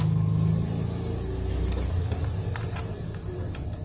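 A vehicle engine's low, steady hum that fades away over the first couple of seconds, with a few faint light clicks near the end.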